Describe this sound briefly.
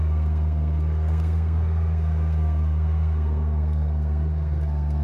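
Bobcat skid-steer loader's engine running steadily under load, with a wavering whine above it. Sharp knocks come now and then as the forks work the brush and stumps.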